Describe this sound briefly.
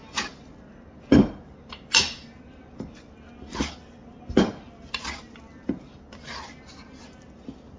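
Irregular sharp knocks and scrapes of a plastic bowl scraper against a ceramic mixing bowl as sourdough dough is worked by hand, a few of them much louder than the rest.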